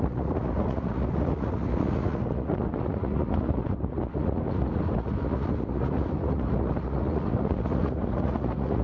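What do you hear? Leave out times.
Steady wind buffeting the microphone over vehicle road noise.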